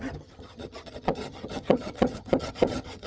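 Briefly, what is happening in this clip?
Rapid, rhythmic rasping strokes on wood, with a couple of short breaks.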